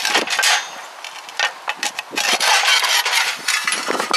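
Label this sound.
cage trap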